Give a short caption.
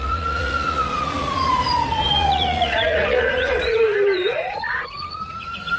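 Emergency vehicle siren sounding a slow wail: each cycle rises quickly.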